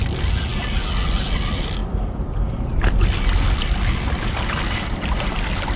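Spinning reel working as a hooked catfish is brought to the boat: a steady mechanical whir that breaks off about two seconds in and picks up again about a second later.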